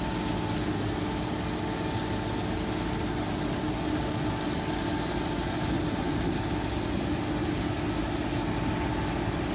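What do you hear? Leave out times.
New Holland TC5050 combine harvester running steadily, its engine and machinery droning without a break.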